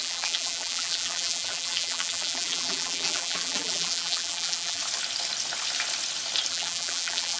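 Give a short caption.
Breaded pork cutlets (tonkatsu) deep-frying in hot oil: a steady sizzle with frequent small crackles and pops.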